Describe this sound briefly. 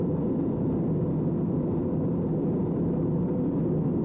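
Airbus A320neo airliner's jet engines running steadily at low power: an even, unchanging rumble with a faint held whine.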